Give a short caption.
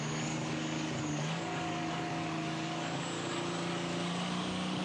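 Turbocharged International hot farm tractor's diesel engine at full throttle pulling a sled.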